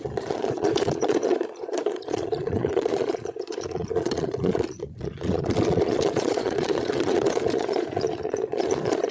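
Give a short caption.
A person's voice making a continuous growling engine noise for a toy dump truck, broken by short pauses for breath, over small scrapes and clicks of a plastic toy truck pushed through dirt.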